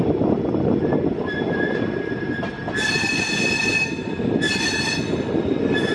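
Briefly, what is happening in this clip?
Passenger coaches of an Indian Railways express rumbling over the rails on a tight curve.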